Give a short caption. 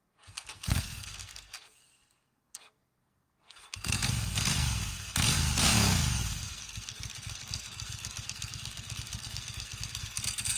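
Ducati motorcycle engine being started.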